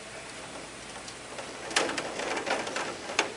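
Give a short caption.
Hands handling wires and a panel during reassembly.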